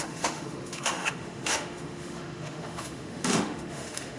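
Plastic engine cover of a VW Passat TDI being worked loose and pulled off its mounts: a series of clicks and knocks as it sticks, then a louder thump about three and a half seconds in as it comes free.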